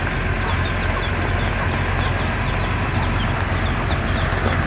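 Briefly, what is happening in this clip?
Diesel engine of a yellow earthmoving machine running steadily.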